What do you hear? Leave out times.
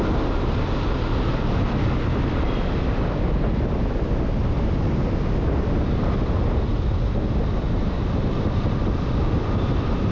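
Loud, steady engine and road noise of a moving road vehicle.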